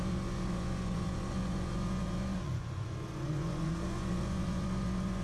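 Side-by-side UTV engine running under way in four-wheel drive through deep snow, a steady drone. About three seconds in the engine note drops briefly, then climbs back up in pitch and settles.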